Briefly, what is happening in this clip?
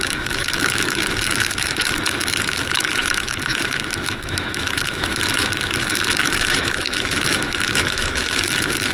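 Mountain bike riding fast down a muddy dirt and gravel track: a steady rush of tyre and riding noise full of small knocks and rattles.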